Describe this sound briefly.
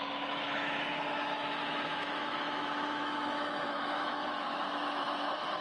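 Electric motors and hydraulic pump of radio-controlled construction models whining steadily, with some whines gliding up and down in pitch as the machines move.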